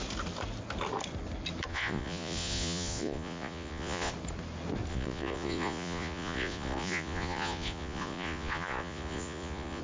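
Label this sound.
cordless drill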